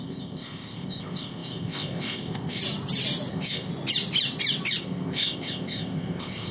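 A small bird chirping: a rapid string of short, high chirps, each falling in pitch, that grow louder about halfway through.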